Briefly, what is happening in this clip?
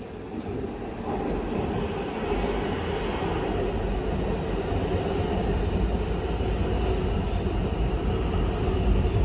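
Kawasaki R160 subway train running past the platform.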